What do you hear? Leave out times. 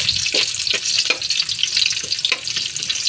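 Garlic and sliced onion sautéing in hot oil in a wok: a steady sizzle, with a metal spatula scraping and clicking against the pan again and again as it stirs.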